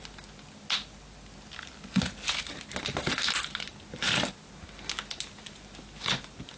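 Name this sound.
slime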